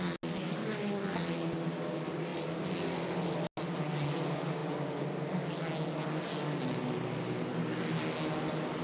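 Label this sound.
race car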